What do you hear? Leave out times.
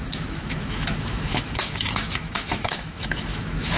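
A deck of tarot cards being shuffled by hand and dealt out onto the table: long runs of quick, crisp card clicks that come in spurts with short pauses between.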